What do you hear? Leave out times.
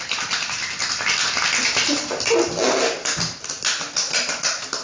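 Wet, soapy hands rubbing together in a long series of quick, irregular strokes.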